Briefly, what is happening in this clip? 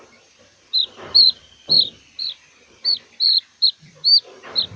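Young chick peeping.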